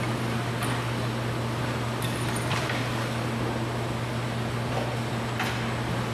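Steady machinery hum: a constant low drone over a wash of noise, with a few light clicks scattered through it.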